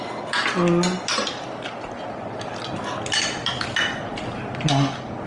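Forks and spoons clinking and scraping against plates and black hot plates while people eat, as scattered short taps and scrapes with pauses between them.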